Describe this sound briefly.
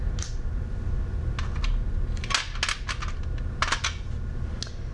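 Small objects clinking and rattling in a metal tin as a hand rummages through it.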